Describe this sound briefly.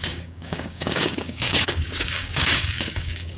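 Paper seed packets being handled and shuffled: irregular crinkling rustles and light taps of paper.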